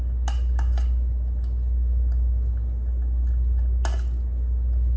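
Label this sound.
measuring cup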